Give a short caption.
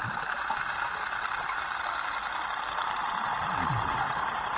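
Steady underwater drone of a distant boat engine, slowly growing louder.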